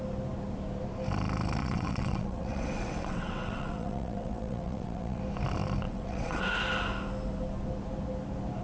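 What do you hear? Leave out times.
A woman snoring in her sleep.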